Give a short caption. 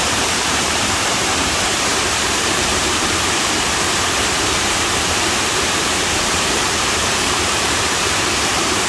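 Artificial waterfall pouring down tiers of man-made rock into a pool: a steady, even rush of falling and splashing water.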